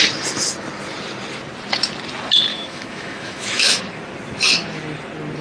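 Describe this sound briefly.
Hairdressing scissors snipping through elevated sections of wet hair.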